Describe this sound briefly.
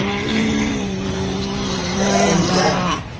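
Horror film sound from a television.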